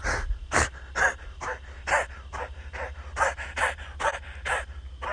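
A person panting quickly and heavily close to the microphone, about two breaths a second.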